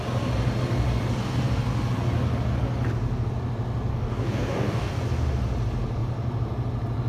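2010 Scion tC's 2.4-litre four-cylinder engine idling steadily.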